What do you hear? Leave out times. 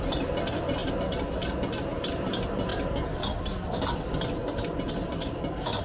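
Metal ladle scraping and clacking rapidly against a wok as cabbage is stir-fried over a gas wok burner, with sizzling and the burner's steady rush underneath.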